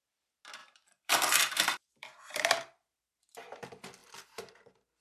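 Loose pens and plastic desk organisers being handled: four short bursts of clattering and rattling, the loudest about a second in, the last one pens jostling in a drawer as a hand rummages through them.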